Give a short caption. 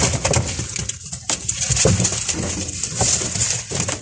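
Pigeons stirring in a wooden loft: irregular rustling and small clicks, with no clear calls standing out.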